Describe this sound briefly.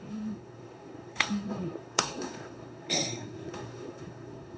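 A metal spoon clinking and scraping against an aluminium frying pan and a plate as fish in sauce is served out.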